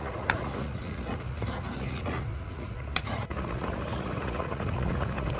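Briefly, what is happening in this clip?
Liquid boiling in a clay pot over a wood fire: a steady low bubbling rumble.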